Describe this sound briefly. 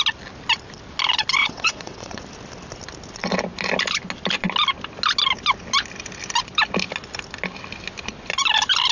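Metal parts of a monitor-arm pole clamp clinking and rattling as it is unscrewed with an Allen key and taken off the pole. The clinks come in irregular clusters with short pauses between them.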